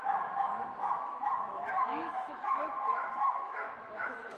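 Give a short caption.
A dog barking and yipping over and over in quick succession, with high-pitched calls and barely a pause, while running an agility course.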